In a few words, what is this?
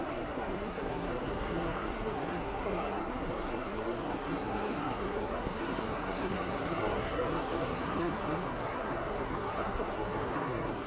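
jet engine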